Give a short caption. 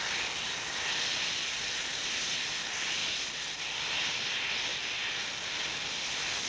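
South African Railways class 15F steam locomotive hissing loudly and steadily with escaping steam.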